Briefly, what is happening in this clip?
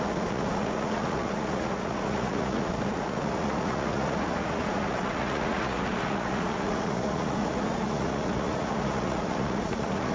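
DJI Phantom 2 quadcopter's motors and propellers running in flight, heard close up through the camera it carries: a steady rushing of propeller wash over a low hum.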